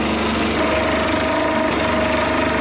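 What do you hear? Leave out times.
Scroll saw running steadily, its fine reciprocating blade, an Olson thick-wood blade, cutting through Baltic birch plywood as the board is hand-fed along the line.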